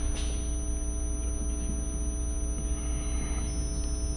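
Steady low electrical hum. About three seconds in, a faint soft scratch of a marker writing on a whiteboard.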